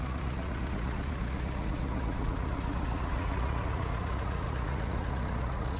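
Farm tractor's engine running steadily.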